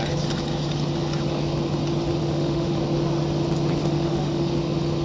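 Jet engines of an Airbus A320-family airliner, heard inside the cabin while on the ground: a steady drone with a low hum and a steady higher tone running through it.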